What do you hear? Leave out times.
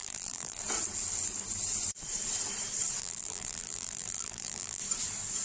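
Cauliflower-stuffed paratha sizzling steadily as it fries in hot fat in a pan, with a few light scrapes from the metal spatula turning it.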